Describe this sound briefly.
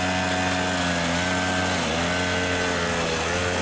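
Small engine of a mini pocket bike running as it tows a loaded trailer.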